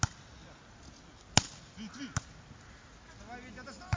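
Volleyball being struck by players' hands and forearms during a beach volleyball rally: three sharp slaps, the second the loudest.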